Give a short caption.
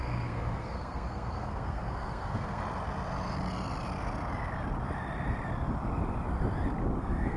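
A small battery-powered RC car (2S LiPo) driving about on concrete, heard under a steady low rumble like wind on the microphone, with birds chirping on and off and an occasional knock.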